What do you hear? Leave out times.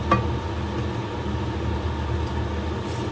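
Steady low hum of a kitchen stove setup with a faint hiss from the stir-fry in the wok.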